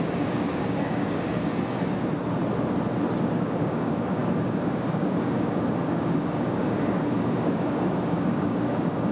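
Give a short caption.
Steady rushing hum of a JR West 500 series Shinkansen standing at the platform with its onboard equipment running, with a few faint short high tones now and then.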